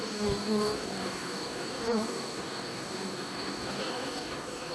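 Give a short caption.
Honey bees buzzing at a hive entrance: a continuous hum of many bees with wavering pitch.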